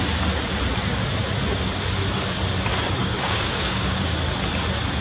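Steady outdoor background noise: an even hiss, strongest in the high range, over a low rumble, much like wind on the microphone.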